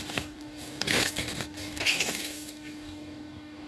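Crumpled paper wrapping crinkling and rustling as hands pull a plastic toy pony out of it, in a run of short crackles over the first two seconds or so that then die away.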